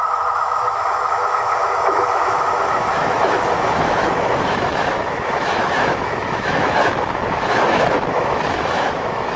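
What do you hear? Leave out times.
A train running over the track, with wheels rattling over the rails.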